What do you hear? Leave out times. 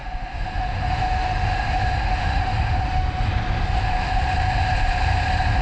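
A vehicle travelling at a steady speed: a continuous low rumble with a steady whine over it.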